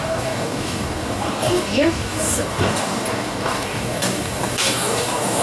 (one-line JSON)
{"title": "Porto, Mercado do Bolhão - conversations at the market", "date": "2013-09-30 10:01:00", "description": "a few vendors met at the center of the market to talk about something. a short walk around the stalls. swish of meat slicing machine. German couple shopping for groceries.", "latitude": "41.15", "longitude": "-8.61", "altitude": "90", "timezone": "Europe/Lisbon"}